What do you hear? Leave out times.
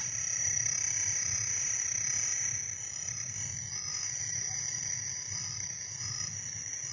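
Marsh chorus of frogs and insects.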